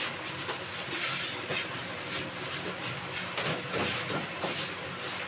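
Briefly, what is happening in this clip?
A steady low hum, with brief rustles and knocks of plastic bags and fittings being handled.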